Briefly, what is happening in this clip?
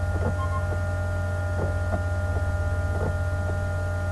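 Steady low electrical hum, with several fainter steady higher tones above it and scattered faint ticks.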